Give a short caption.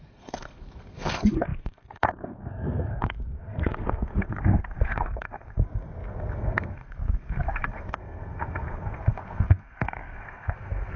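Muffled underwater water noise picked up by a camera held under the surface.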